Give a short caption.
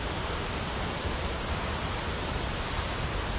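Waterfall: falling water rushing steadily, an even hiss with a strong low rumble beneath it.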